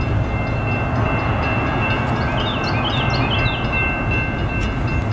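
Steady low rumble of an approaching diesel freight locomotive in the distance. A bird chirps a quick run of falling notes about midway through.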